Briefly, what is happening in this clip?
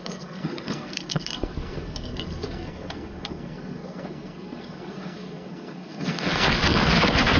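Fishing boat's engine idling as a steady low hum, with a few light clicks.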